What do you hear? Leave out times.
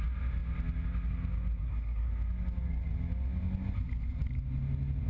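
Nissan 200SX drift car's engine heard from inside the cabin, its revs climbing and dropping again and again as the driver works the throttle and gears through drifts.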